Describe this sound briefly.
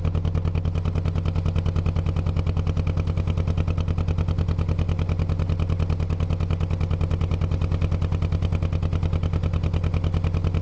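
Motor launch's engine running steadily under way, a constant low drone.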